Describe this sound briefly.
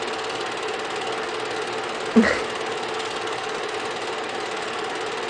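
Film projector running: a steady mechanical whir with a constant hum.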